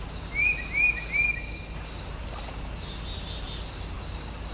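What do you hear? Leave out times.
Crickets or similar insects keeping up a steady high chirring.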